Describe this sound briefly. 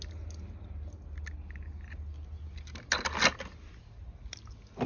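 Water dripping and splashing as die-cast toy cars are lifted out of a plastic tub of water. Several sharp clicks and knocks of the small metal cars being handled stand out above a steady low rumble.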